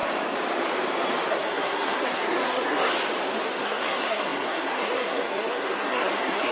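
Autorack cars of a passing freight train rolling by close up: a steady, loud noise of steel wheels running over the rails, with a brief sharper clatter about two and a half seconds in.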